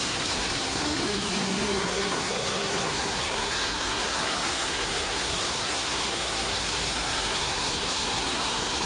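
Many water jets of a fountain splashing into its basin: a steady, even rush of water.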